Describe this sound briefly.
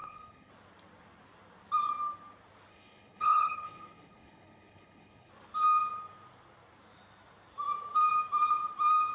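Baby macaque calling over and over: short, clear, high coo calls, some single and some in quick runs of two to four. These are the calls it makes when left alone while its keeper goes for a snack.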